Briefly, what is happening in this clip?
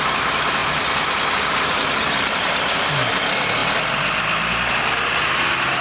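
A MAN fire engine's diesel engine idling steadily under a dense steady hiss.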